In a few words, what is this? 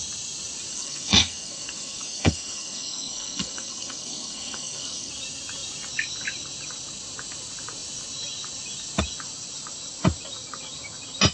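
digging bar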